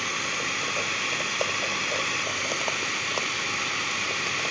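Electric beater running steadily at an even pitch, its twin beaters whisking eggs and sugar into a batter in a pan.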